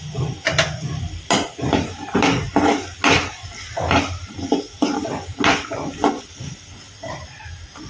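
Steel spoon stirring green peas and masala in a kadhai: an irregular run of clicks and scrapes against the pan that dies away about six and a half seconds in.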